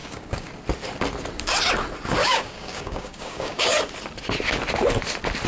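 Zipper on a fabric compression packing cube being unzipped in several short pulls.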